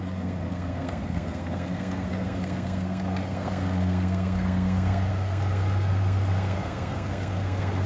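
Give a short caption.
Kubota DC70 Plus combine harvester's 70 hp diesel engine running steadily under load as it works through standing rice.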